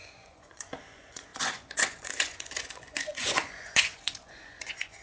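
Foil wrapping crinkling and tearing as it is peeled off a small plastic toy surprise capsule, with irregular sharp clicks of the plastic shell being handled.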